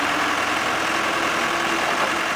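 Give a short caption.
New Holland tractor's diesel engine running steadily under load as it pulls a grader blade through loose soil.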